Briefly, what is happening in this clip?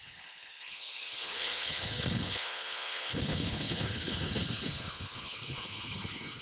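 DeWalt 20V cordless drill in low gear driving a large lag screw down a hole in a wooden post, its motor whining over the crunch of the threads cutting wood.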